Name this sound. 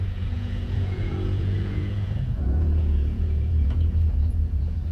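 TV speaker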